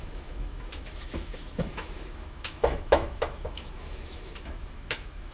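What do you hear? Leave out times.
Scattered light clicks and taps of thin laser-cut wooden parts being handled and pushed together during assembly.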